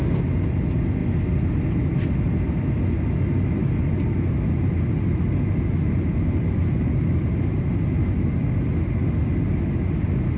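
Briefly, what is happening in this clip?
Steady cabin noise inside a Boeing 737-900ER airliner in descent: a deep, even rush of airflow and engine noise, with a faint steady high tone above it.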